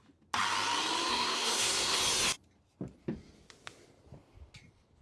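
Skil circular saw cutting through a thin wooden rib strip for about two seconds, starting about half a second in and cutting off abruptly. A few light clicks and knocks follow.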